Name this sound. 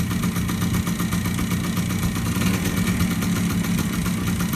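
motorcycle engine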